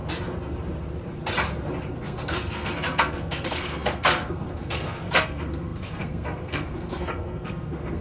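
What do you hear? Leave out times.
Front-loading washing machine drum turning a load of laundry: a steady low hum with irregular knocks and clicks as the clothes tumble and drop against the drum.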